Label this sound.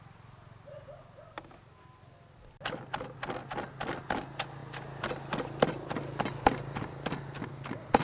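mortar and pestle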